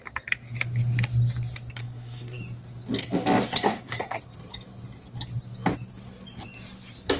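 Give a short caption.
A sheet of paper being folded in half and creased by hand on a wooden table: soft rustles, small crackles and scrapes.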